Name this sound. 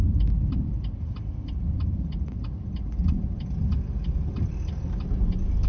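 car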